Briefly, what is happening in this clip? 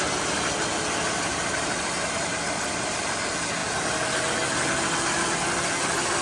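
John Deere 450M round baler running empty off a tractor's PTO, its pickup, rotor and drive turning steadily over the tractor engine's steady running.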